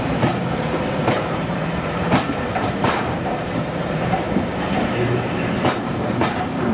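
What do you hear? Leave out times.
Class 55 Deltic diesel locomotive's twin Napier Deltic engines running with a steady hum while the train stands.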